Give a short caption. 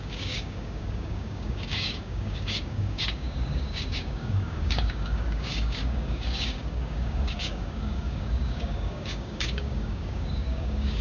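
A carrot being grated on a handheld grater.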